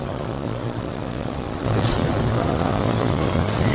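Steady background hiss with a constant low hum, stepping up louder and brighter about two seconds in.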